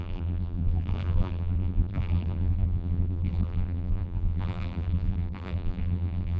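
Water sloshing and splashing in irregular swishes about once a second, as of someone wading through shallow water, over a low steady wind rumble on the microphone.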